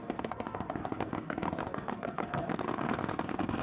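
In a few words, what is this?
fireworks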